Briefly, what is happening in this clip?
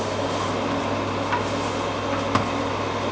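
Steady low machine hum, like air conditioning or refrigeration running.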